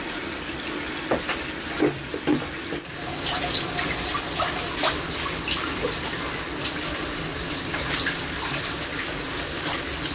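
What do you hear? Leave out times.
Water running steadily from a handheld shower head into a plastic basin and over a small dog being bathed.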